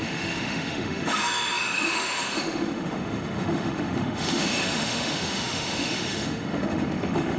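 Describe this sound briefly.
Freight cars rolling past with a steady rumble and clatter of steel wheels on the rails. High-pitched wheel squeals come and go several times.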